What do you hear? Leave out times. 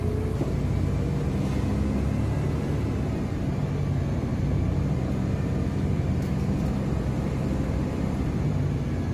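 LiAZ-5293.60 city bus heard from inside.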